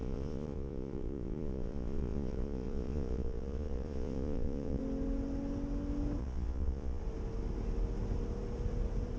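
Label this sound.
car engine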